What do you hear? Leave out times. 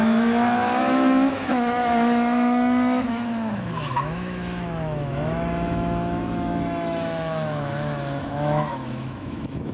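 Opel Corsa's C20XE 2.0-litre 16-valve four-cylinder engine at full throttle in a sprint run: revs climb and fall several times, with sharp drops as it shifts gears and lifts for corners.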